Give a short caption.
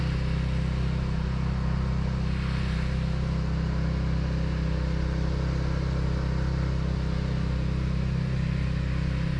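Engine of a spray rig running steadily while the driveway is sprayed, with a few short hissing bursts of spray.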